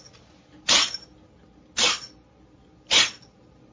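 Kitten sneezing over and over: three short, sharp sneezes about a second apart.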